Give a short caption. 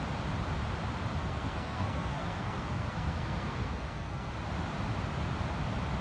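Ocean surf washing onto a sandy beach, a steady rush of noise, with wind rumbling on the microphone.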